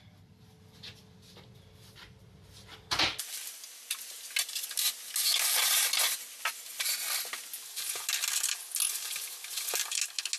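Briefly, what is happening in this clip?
Metal hand tools scraping, tapping and clinking at a vinyl plank floor and baseboard.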